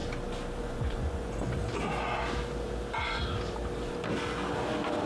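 Knocks, clicks and rustling from handling a power cord as it is plugged into the back of a 3D printer. Two short rustles come about two and three seconds in, over a steady faint hum.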